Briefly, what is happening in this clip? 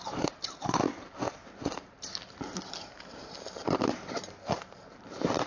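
Crushed ice being bitten and chewed close to a clip-on microphone: a dense, uneven run of sharp crunches and crackles, with a metal spoon scooping through the ice in a plastic tray now and then.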